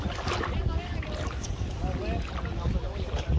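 Wind rumbling on the microphone beside open water, with faint distant voices.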